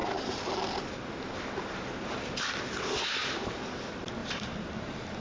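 Stitching thread drawn through a leather storm welt while it is hand-sewn to a boot. There are a few short pulls in the first second, then two longer pulls about three seconds in.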